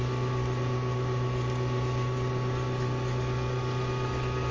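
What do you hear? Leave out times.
John Deere machine's engine running at a steady speed, a constant droning hum that holds one pitch throughout, while it pushes heavy, wet snow.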